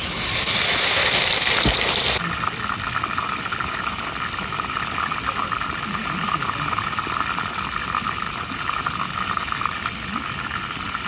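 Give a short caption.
Campfire burning.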